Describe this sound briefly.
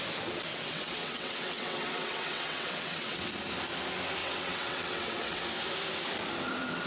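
Wire-feed arc welding on the steel plates of an excavator bucket: a steady hiss.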